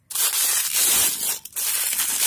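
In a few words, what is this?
plastic wrap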